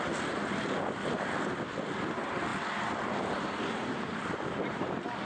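Go-kart engines running at a distance as karts lap a circuit, mixed with wind noise on the microphone.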